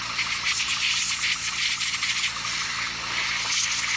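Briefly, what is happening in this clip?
Compressed-air blow gun blowing a small plastic carburetor part clean.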